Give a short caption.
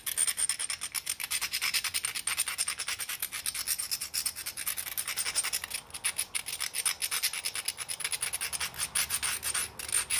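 An abrading stone rubbed quickly back and forth along the edge of a Texas tab flint preform, grinding the edge to prepare it for pressure flaking.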